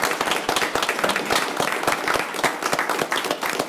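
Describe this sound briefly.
Applause from a small group: many hands clapping quickly and steadily.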